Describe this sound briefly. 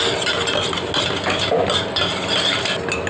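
Metal spoon stirring in a stainless steel tumbler, dissolving sugar in it, scraping and clinking against the sides.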